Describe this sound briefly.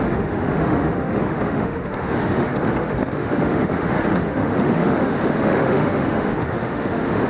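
Steady rush of wind over the microphone of a body-mounted camera descending a ski slope at speed, mixed with the scrape of sliding over packed snow.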